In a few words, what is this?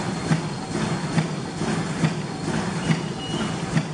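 bag making machine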